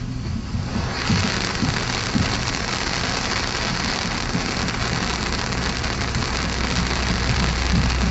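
Krazy Klock ground-fountain firework catching from its fuse and spraying silver sparks with a steady hiss, which starts about a second in.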